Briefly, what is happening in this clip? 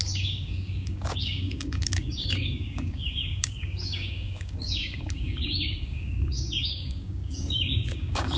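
Songbirds chirping, many short repeated calls.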